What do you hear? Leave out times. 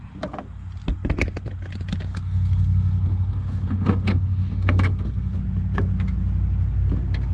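Small plastic clicks and taps from handling a liftgate release switch and its wiring connector as it is plugged in and fitted into the housing, over a steady low rumble.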